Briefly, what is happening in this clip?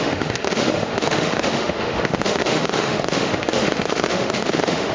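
Consumer fireworks going off in a rapid, continuous barrage of bangs as aerial bursts explode overhead.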